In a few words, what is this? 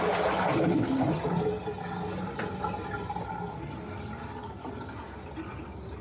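tap water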